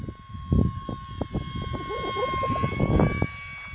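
Electric ducted fan of a small RC MiG-15 jet whining steadily in flight, a thin high tone that swells slightly in the middle, with wind buffeting the microphone.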